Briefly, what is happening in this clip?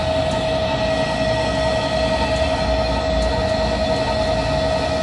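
Hankook Protec 9-NC CNC lathe cutting a heavy workpiece: a steady, unchanging high whine over the machine's running noise.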